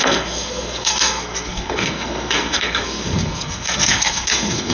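Light, scattered clicks and taps of thin notched wooden divider strips being handled and fitted together into a tray grid.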